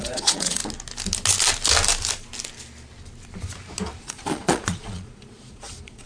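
Foil trading-card pack being torn open and its wrapper crinkled, loudest about one and a half to two seconds in, followed by lighter scattered rustles and clicks as the cards are handled.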